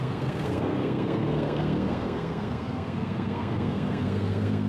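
Street traffic: vehicle engines running with a steady low hum, swelling about one and a half seconds in and again near the end.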